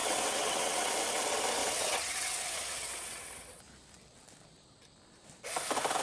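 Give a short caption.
Small handheld electric chainsaw running with a steady whine as it cuts through tree branches and trunk wood.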